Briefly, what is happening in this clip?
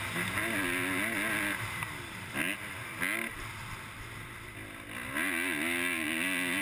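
Motocross bike engine at racing pace, heard from the rider's helmet camera.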